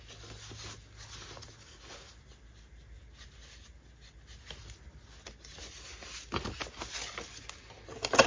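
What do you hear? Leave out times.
Paper banknotes being handled: faint, scattered rustles and light taps as dollar bills are sorted and swapped.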